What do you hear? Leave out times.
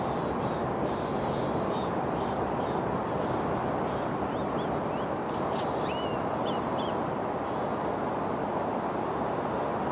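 Outdoor ambience: a steady background hiss with small birds chirping and whistling, scattered short calls.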